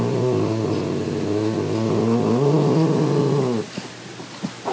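Domestic cat growling to guard the toy held in its mouth: one long, wavering low growl that stops about three and a half seconds in, then starts again near the end.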